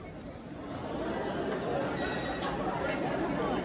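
Chatter of many people talking at once, no single voice standing out; it grows louder about half a second in.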